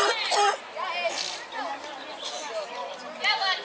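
Voices shouting and chattering: two loud shouts in the first second, then quieter overlapping talk.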